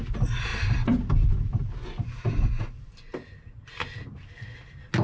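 Handling noises of hands and tools at work: irregular rubbing and scraping with scattered light knocks and clicks, and one louder knock near the end.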